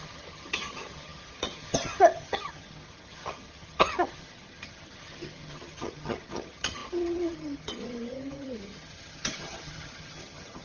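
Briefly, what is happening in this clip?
Spatula stirring and scraping in a kadai while chopped ginger, garlic and onion sizzle in oil.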